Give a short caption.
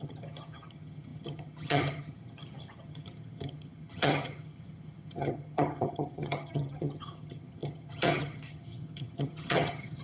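Porter-Cable cordless nail gun firing finish nails into the corners of a wooden frame.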